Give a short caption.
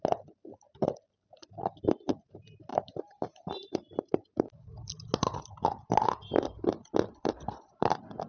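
Dry clay being bitten and chewed right at a clip-on microphone: a dense run of sharp, crisp crunches and crackles, heavier in several bursts of vigorous chewing.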